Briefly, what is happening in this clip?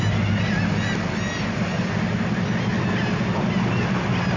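Sportfishing boat's engine idling with a steady low drone as the boat motors slowly into the basin.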